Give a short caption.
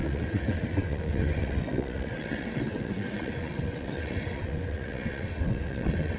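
Freight train of crude-oil tank cars rolling past: steel wheels on the rail with a steady squeal and a regular clickety-clack of wheels crossing rail joints.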